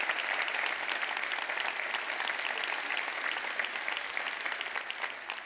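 Audience applauding, a dense patter of many hands clapping that begins to thin out near the end.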